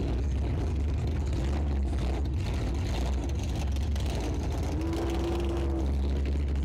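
Car engine running hard at sustained high revs, so loud it overloads the recording. A single steady tone sounds for about a second, about five seconds in.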